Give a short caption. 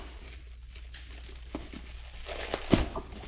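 Clear plastic stretch wrap crinkling and rustling as it is pulled and torn off a new tire.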